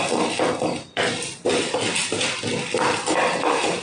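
A spatula stirring chana dal as it roasts in a pan: repeated scraping strokes with the dry lentils rattling and sharp clicks of the spatula against the pan, with a short pause about a second in.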